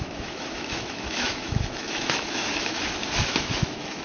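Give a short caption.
Plastic packaging crinkling and rustling as a gift parcel is torn open and its contents pulled out of a clear plastic bag, with irregular sharp crackles throughout.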